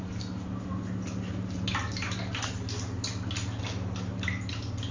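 Water splashing and sloshing in a plastic basin as hands push floating plastic toys through it, in many small irregular splashes. A steady low hum runs underneath.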